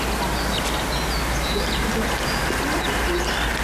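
Birds chirping in short, scattered calls over a low, steady background rumble.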